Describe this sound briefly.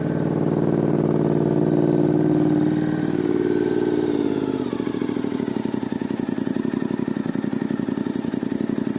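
Honda VTR1000 SP-2's 90° V-twin engine idling through an aftermarket IXIL silencer.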